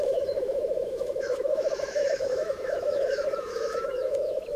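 Chorus of male black grouse displaying, many low bubbling, cooing songs overlapping in a continuous fast warble. A hissing sound rises over the chorus from about two to four seconds in.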